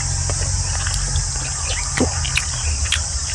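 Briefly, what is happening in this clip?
Close-miked chewing of tender braised pork leg.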